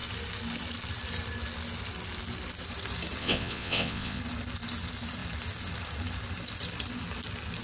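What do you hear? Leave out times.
Chicken kabab patties frying in hot oil in a black wok, a steady sizzle and crackle of bubbling oil. A metal spatula clicks against the pan a few times.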